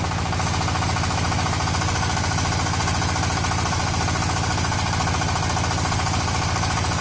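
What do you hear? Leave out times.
Walking tractor's diesel engine running steadily with a knocking chug as it drives an orchard power sprayer during pesticide spraying.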